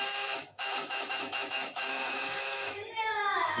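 Homemade high-voltage DC booster running on 24 V, its vibrating platinum contact points giving a loud, harsh electrical buzz. The buzz breaks off briefly under a second in and stops about three seconds in.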